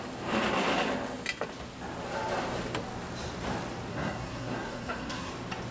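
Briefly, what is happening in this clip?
Batter poured into a hot cast-iron wheel cake mould, sizzling in a noise that swells and fades with each pour, with a few sharp metal clinks.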